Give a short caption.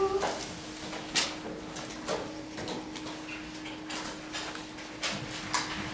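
Classroom room noise during silent desk work: scattered small clicks and knocks of desks, chairs and paper handling, over a steady hum.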